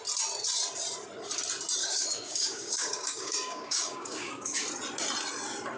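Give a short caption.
Metal ladle scraping and clinking against a kadhai while grated carrots are stirred.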